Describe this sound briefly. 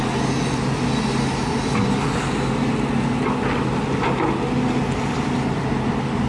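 Volvo crawler excavator's diesel engine running steadily under hydraulic load while digging mud, its note swelling and easing as the arm works.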